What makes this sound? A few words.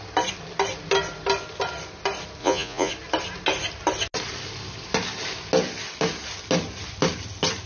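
spatula and wok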